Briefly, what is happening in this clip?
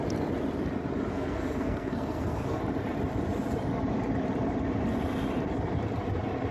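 Steady engine drone: a constant low hum over rumble and hiss, with no breaks or sudden events.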